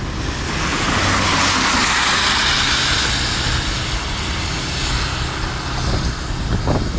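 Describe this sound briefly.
Steady low rumble of a vehicle travelling along a road.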